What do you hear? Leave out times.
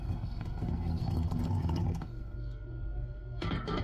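Hot water pouring from a kettle into a glass French press.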